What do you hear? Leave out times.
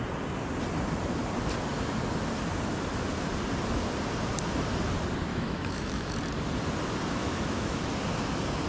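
Steady rushing of turbulent water pouring out through a spillway.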